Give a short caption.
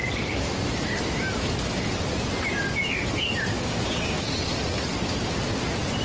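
A steady hiss of falling water.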